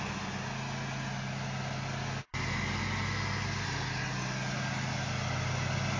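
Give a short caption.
Toro zero-turn riding mower running steadily while mowing grass, its engine note holding even, with two instants where the sound drops out.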